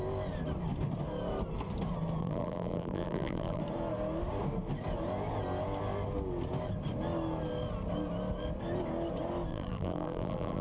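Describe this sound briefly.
Toyota Hilux Dakar rally truck's V8 engine heard from inside the cabin at full speed, its revs climbing and dropping over and over through the gears. Frequent knocks and rattles come from the truck going over the rough track.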